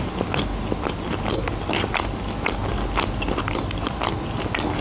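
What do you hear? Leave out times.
Close-miked biting and chewing of a slice of homemade pizza.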